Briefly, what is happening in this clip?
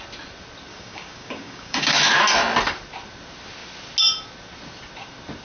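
Floor-standing wine corker being worked on a glass wine bottle.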